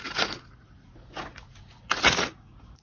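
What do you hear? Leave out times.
Hard plastic crankbaits and topwater lures with metal treble hooks clattering as they are dropped into a clear plastic tackle box.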